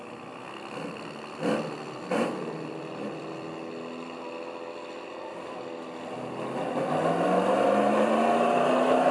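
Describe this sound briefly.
Two pickup truck engines revving hard under load as the trucks pull against each other on a tow strap in a tug-of-war.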